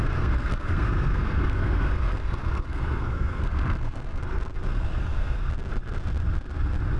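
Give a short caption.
BMW R1200GS Adventure's air/oil-cooled flat-twin boxer engine running under load on loose gravel, its engine speed rising and falling as the rider works the throttle. Wind and bumping noise on the bike-mounted camera run through it.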